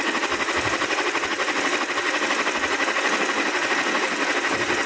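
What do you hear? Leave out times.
Singer Simple domestic sewing machine running at speed, stitching free-motion embroidery through cloth held in a hoop.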